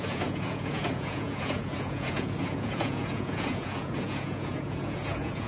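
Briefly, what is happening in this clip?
A long metal stirring paddle scraping and knocking in a large steel pot of chickpea curry, giving irregular clicks over a steady low rumble.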